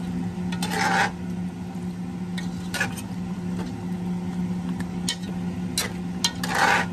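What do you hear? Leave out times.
Spoon stirring chicken pieces in coconut milk in a stainless steel pot, with short knocks and scrapes against the pot.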